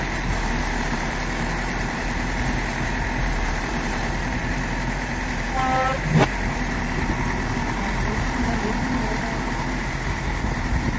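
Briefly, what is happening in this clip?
JCB 3DX backhoe loader's diesel engine running steadily as the backhoe arm works.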